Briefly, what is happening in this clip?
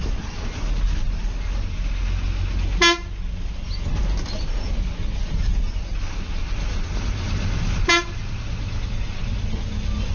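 A bus engine runs with a steady low rumble, heard from the driver's cabin.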